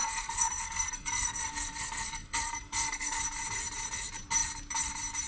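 Engine valve being hand-lapped into its seat with a lapping stick and carborundum paste: a steady gritty rasping as the stick is worked back and forth, broken by a few brief pauses. The abrasive is cutting into the valve seat.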